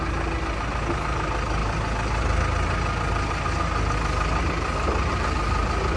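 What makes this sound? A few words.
backhoe engine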